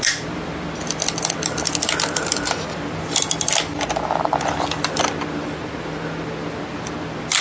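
Yashica Electro 35 GSN camera mechanism, top cover off: a sharp click, then a run of small ratcheting clicks as the film advance is wound, and another sharp click near the end. The clicks include the 'clop' of the shutter linkage catching on its retainer, the sign that the latch is engaging.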